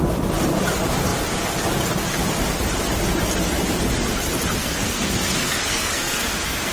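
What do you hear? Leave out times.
Heavy, torrential rain pouring steadily, with thunder rumbling low underneath.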